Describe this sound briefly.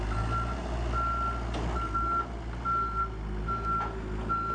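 Three-wheeled truck-mounted forklift's engine running steadily.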